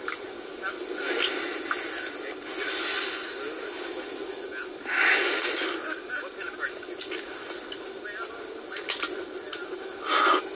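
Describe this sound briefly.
Soft breaths and murmurs with brief rustles from a quiet film scene, heard through a TV's speaker over a steady hum.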